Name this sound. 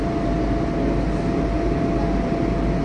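bus engine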